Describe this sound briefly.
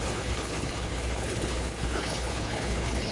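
A motor vehicle running with a steady low rumble amid city street noise.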